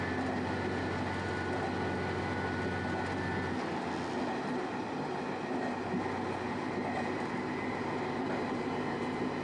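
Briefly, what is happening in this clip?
Diesel railcar running along the line, heard from inside the car. The engine hum and a higher whine run steadily.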